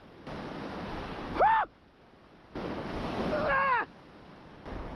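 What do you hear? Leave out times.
Surf washing over a rock shelf, with wind on the microphone, in short stretches that cut in and out.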